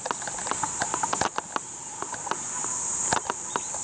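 Steady high-pitched drone of insects in summer woodland, with irregular sharp clicks of footsteps on a gravel and stone path.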